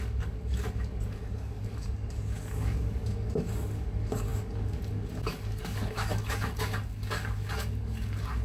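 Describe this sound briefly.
A spoon stirring a thick egg-and-flour batter full of shredded vegetables in a stainless steel bowl.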